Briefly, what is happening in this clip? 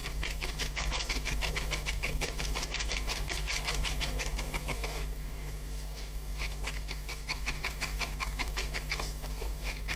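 A barbed felting needle being jabbed rapidly and repeatedly through wool into a foam pad, a fast, even run of soft ticks.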